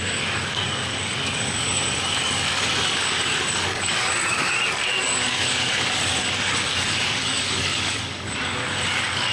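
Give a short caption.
RC jetboat's brushless electric motor (a D3542 1450 kV) running hard, its whine rising and falling as the throttle is worked through fast runs and turns, with the hiss of water spray from the jet.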